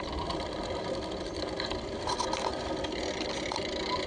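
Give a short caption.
Steady rumble and rattle of a bicycle riding over brick paving, picked up by a handlebar-mounted GoPro.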